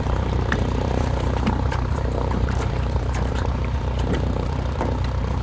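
Light floatplane's propeller engine running at a steady drone in the distance as the plane taxis on the lake.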